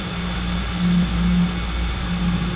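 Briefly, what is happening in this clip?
T-Motor F60 Pro II 2700 kV brushless motors of an FPV racing drone spinning up as it is armed.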